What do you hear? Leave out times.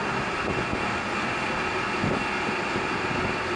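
DAF MB200 city bus under way, heard from inside the cabin: diesel engine and road noise.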